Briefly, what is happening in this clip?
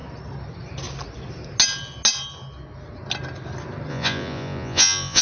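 Claw hammer striking the steel yoke of a Toyota Kijang propeller shaft to drive a new cross joint (universal joint) into place. The sharp metallic strikes ring on.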